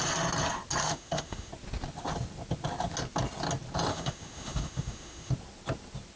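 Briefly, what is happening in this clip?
Kitchen sink basket strainer's locknut being spun onto its threads by hand.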